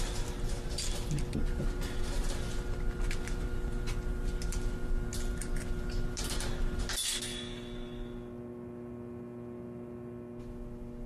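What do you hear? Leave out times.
Keys jangling and a chain rattling against a padlock on a chain-link gate as someone tries to unlock it.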